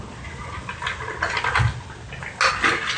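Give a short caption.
Irregular knocks and thuds from the upstairs neighbours.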